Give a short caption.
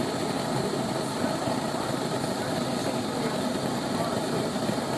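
Lampworking tabletop gas burner flame burning with a steady rushing noise while glass is heated in it.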